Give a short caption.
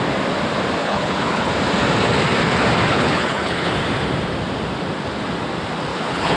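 Small Aegean waves breaking and washing up a sandy beach.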